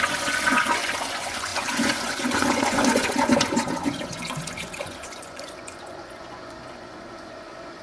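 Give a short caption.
A toilet flushing.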